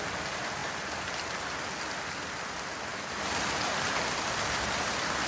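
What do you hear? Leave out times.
Steady rain falling.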